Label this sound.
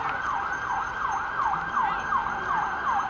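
siren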